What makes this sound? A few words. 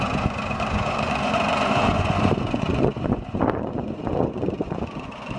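car engine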